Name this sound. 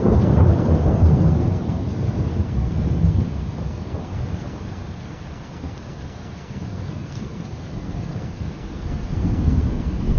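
thunderstorm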